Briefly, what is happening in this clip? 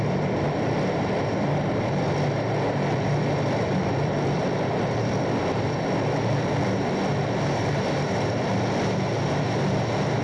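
Four Allison T56 turboprop engines of a C-130 Hercules running as it taxis.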